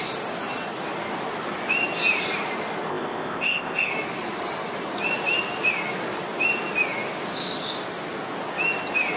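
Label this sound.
bird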